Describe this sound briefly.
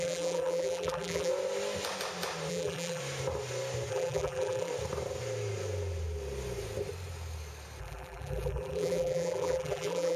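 BMW MINI R56 four-cylinder engine running through a Duell rear silencer and tailpipes with an Arqray centre pipe.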